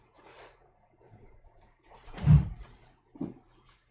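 Small scraping and tapping sounds of a paintbrush mixing watercolour on a palette, with a dull thump about two and a half seconds in, the loudest sound, and a shorter knock near the end, over a faint steady hum.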